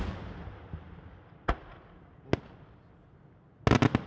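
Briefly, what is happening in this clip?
Daylight fireworks shells bursting in the air.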